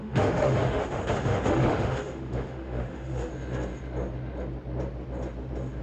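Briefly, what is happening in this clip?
Ride noise inside a Girak six-seat gondola cabin: a steady low hum with fast, even ticking as the cabin runs along the haul rope.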